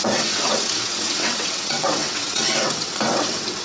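Browned onions and ginger-garlic paste sizzling in hot oil in a pan, stirred with several scraping strokes against the pan, the loudest about two and a half seconds in.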